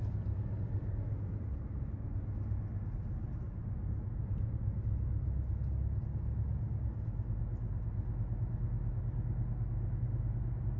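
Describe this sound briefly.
Road and engine noise inside a moving car's cabin.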